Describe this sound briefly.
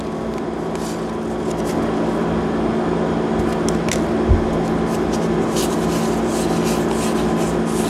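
Pokémon trading cards sliding and flicking against each other as they are sorted by hand, soft scattered clicks over a steady low hum.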